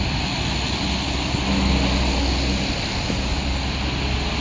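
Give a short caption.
Road traffic on wet pavement: cars, vans and trucks driving past, with tyre noise and engine hum.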